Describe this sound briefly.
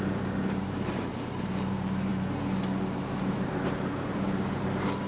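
Husqvarna YTH22V46 lawn tractor's V-twin engine running steadily under the load of its mower deck cutting tall grass and weeds, with a few sharp knocks and ticks over the even drone.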